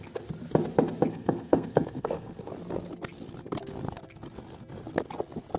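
Wet cloth scrubbed hard back and forth over a Bluetooth speaker's plastic case, a quick run of short rubbing strokes, about three or four a second.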